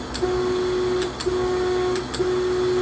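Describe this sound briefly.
Drill press spindle running as a 10 mm twist drill is fed up into aluminium by the motorised knee in a peck-drilling cycle.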